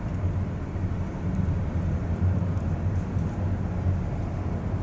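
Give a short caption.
Steady driving noise heard inside a moving car's cabin: low road and engine noise, even throughout.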